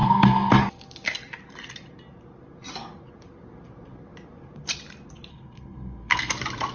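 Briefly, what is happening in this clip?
Chopsticks beating egg in a stainless steel bowl, two quick runs of rapid clicks.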